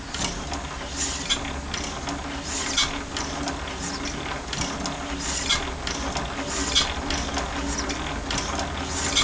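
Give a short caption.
1911 Gardner No. 1 stationary engine running.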